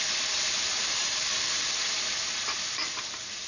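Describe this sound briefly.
Chopped tomatoes sizzling in hot oil in a kadhai as they are stirred, the sizzle fading steadily.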